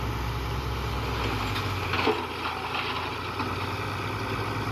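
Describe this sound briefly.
Dump truck's diesel engine running steadily while the hydraulic hoist raises the bed and the load of rocks and soil slides out, with rocks clattering down.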